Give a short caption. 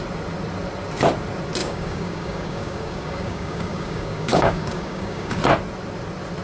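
A kitchen knife coming down on a cutting board while cutting cucumbers: about a dozen sharp chops at uneven intervals, a few in quick pairs.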